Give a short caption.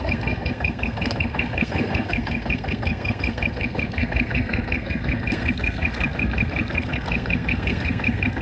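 An insect chirping in fast, even pulses that never stop, over a low rumble and a faint steady hum.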